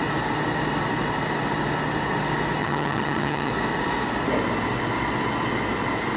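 Steady background hum with a hiss, unbroken and even, with no distinct knocks or clicks.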